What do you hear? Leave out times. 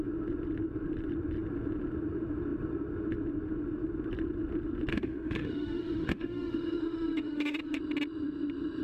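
Noise of a bicycle ride picked up by a bike-mounted camera.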